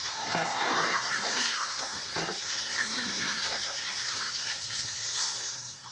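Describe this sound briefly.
Water spraying from a garden hose onto a pig and the concrete walls of its pen.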